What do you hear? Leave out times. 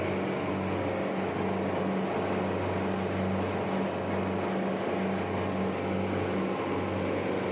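Steady drone of running chiller machinery, with a low pulsing hum.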